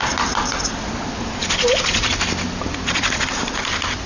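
Scratchy scraping and brushing of leftover glass shards off an iPhone 13's rear frame: a few small ticks, then two spells of scraping, the second longer.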